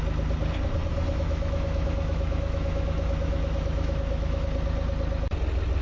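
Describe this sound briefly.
Diesel engine of a UTB Universal 445 DT 4x4 tractor running while driving, heard from inside the cab.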